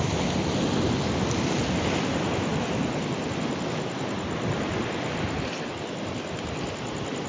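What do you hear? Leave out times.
Sea surf washing onto the shore in a continuous rush that slowly rises and falls, with wind on the microphone.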